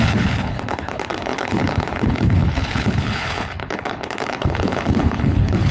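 Aerial sky-shot fireworks bursting overhead: a dense run of rapid crackling pops over repeated low booms.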